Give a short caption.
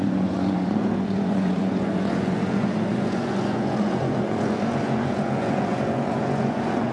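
A pack of Factory Stock dirt-track race cars running together at speed, several engines at once making a loud, continuous drone whose pitch rises and falls as the cars pass.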